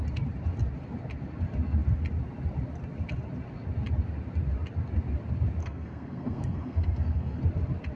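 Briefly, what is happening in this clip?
Steady low road rumble heard from inside a moving car's cabin: tyre and engine noise while driving, with faint scattered clicks.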